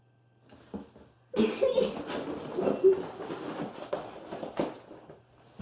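Rustling and handling noise of a mask being pulled over a head and tugged into place, starting faintly and turning loud and scratchy about a second in, with a few light knocks.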